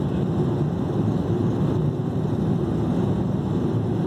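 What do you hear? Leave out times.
Steady cabin noise of a Boeing 787-8 airliner at cruise: a constant low rush of airflow and engine drone heard from a window seat.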